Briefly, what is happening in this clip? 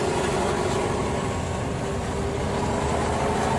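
Scania R620's V8 diesel engine heard from inside the cab, pulling under load with an open exhaust.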